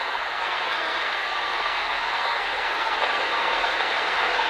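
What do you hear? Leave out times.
Cessna 140A's single piston engine and propeller droning steadily inside the cockpit, growing gradually a little louder.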